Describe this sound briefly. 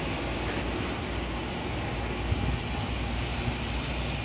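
Jet airliner engines running at taxi power.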